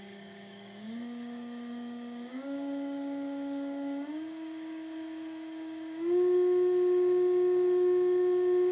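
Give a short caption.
Electric whine of a 2.2 kW water-cooled spindle motor run from a VFD, its pitch stepping up in several stages to full speed, holding there.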